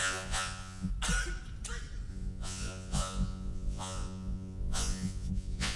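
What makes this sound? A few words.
man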